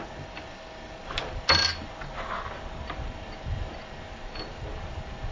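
Handling of an opened plastic rechargeable torch as its charging pins are pushed into a mains socket: a click, then a short sharp clatter just under two seconds in, and a few faint ticks.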